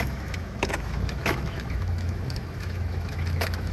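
Off-road 4x4 engine running at low revs, heard from inside the cab while crawling along a rutted green lane, with a few sharp knocks and clicks as the vehicle lurches over the ruts.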